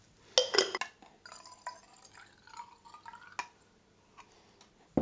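A sharp glass knock, then liquid trickling and gurgling for about two seconds, followed by a few light clicks of glass bottles being handled on a table.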